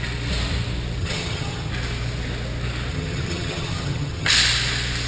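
Ice hockey heard from behind the goal: a steady arena hum with faint skating. Near the end comes a sudden loud scrape of skate blades on the ice that fades over about a second, then a sharp knock.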